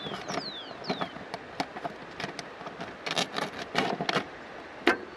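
Handling noises as a hand picks live freshwater prawns from a container of wet river stones: irregular scrapes, rustles and clicks, busiest a little past the middle, with one sharp click near the end. A few short high whistles falling in pitch come near the start.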